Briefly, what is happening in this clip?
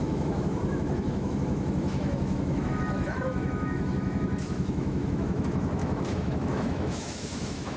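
Milan Metro line M3 train running through the tunnel, heard from inside the carriage.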